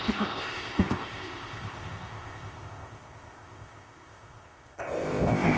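A Seibu Railway N2000-series electric train passes, with a couple of knocks from the wheels, and its running sound fades away over a few seconds. About four and a half seconds in, the sound cuts suddenly to a train passing close by, loud, with a steady hum and a thin high tone.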